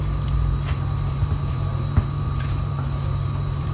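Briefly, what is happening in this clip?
Soft, faint rustles and light taps of hands handling thin pastry sheets and laying them over a filling, over a steady low hum with a thin high tone.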